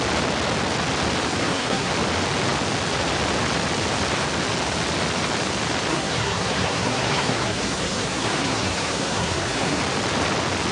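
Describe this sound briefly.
Steady, loud rushing noise of wind and propeller blast over the microphone of an open-cockpit biplane during its takeoff roll and climb, with the engine under it.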